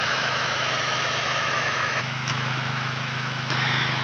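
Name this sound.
engine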